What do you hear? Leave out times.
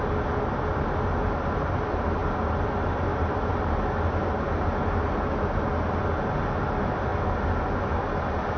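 Steady noise inside a fighter jet's cockpit in flight: engine and rushing air, with a few faint steady tones running through it.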